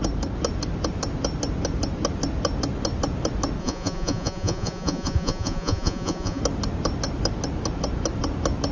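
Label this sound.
pocket watch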